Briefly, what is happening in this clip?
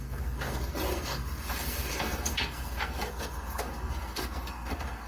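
Hands fitting a new upstream oxygen sensor and handling its wire and plastic connector: scattered light clicks, taps and rubbing, over a low steady hum.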